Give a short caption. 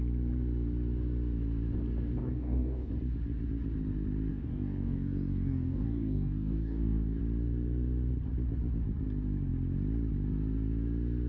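Kawasaki Z750's inline-four engine running through an Akrapovic exhaust with the dB killer removed, loud, while the motorcycle is ridden through town. The engine note rises and falls over and over as the rider accelerates, shifts and rolls off.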